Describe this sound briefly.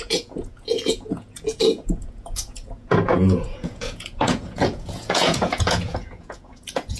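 Close-up mouth sounds of people eating semolina fufu and egusi soup by hand: chewing with irregular wet clicks and lip smacks, a few louder smacks standing out.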